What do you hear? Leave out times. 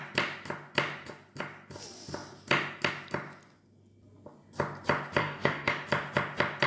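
A kitchen knife slicing garlic cloves on a wooden cutting board.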